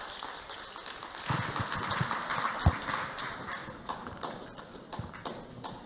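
Audience applauding, swelling about one and a half seconds in and thinning out toward the end.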